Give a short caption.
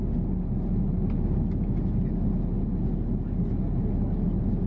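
Steady cabin noise of an Airbus A380 airliner in cruise: a constant rush of airflow and engine drone, with a few faint light clicks.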